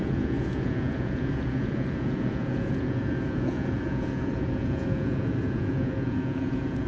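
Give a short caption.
Steady low rumble of a distant engine.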